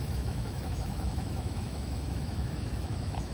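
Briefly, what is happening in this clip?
Outdoor ambience: a steady low rumble with a few faint, scattered ticks.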